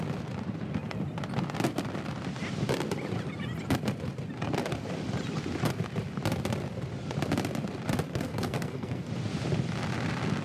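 Aerial fireworks shells bursting in rapid, overlapping volleys with crackling, a continuous barrage of sharp bangs with no pause. The audio is sped up to double speed, so the bursts come faster and higher than in life.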